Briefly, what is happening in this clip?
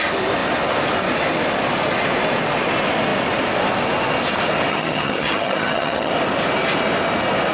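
Solaris Urbino city bus driving slowly past, its engine running over steady street-traffic noise.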